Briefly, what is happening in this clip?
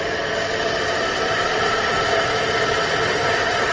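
7x12 mini lathe's change-gear train running, a steel 80-tooth gear meshing with nylon gears.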